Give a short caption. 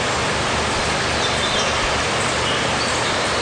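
Shallow river running over a gravel bed: a steady rushing of water.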